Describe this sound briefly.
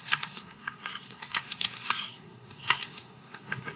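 Computer keyboard being typed on: quick irregular runs of keystrokes with a couple of short pauses.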